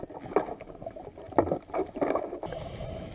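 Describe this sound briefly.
A diver breathing underwater through a regulator.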